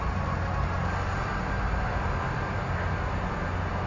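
Steady low hiss with a faint low hum: room tone picked up by the microphone, with nothing else happening.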